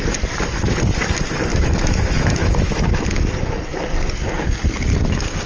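Wind buffeting the microphone over the clatter of a downhill mountain bike riding rough ground, with irregular knocks and rattles.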